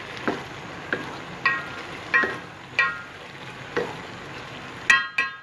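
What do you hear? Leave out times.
Spoon stirring thick apple pulp cooking down on full heat in a metal pot, over a steady sizzling hiss, with repeated short ringing clinks of the spoon against the pot.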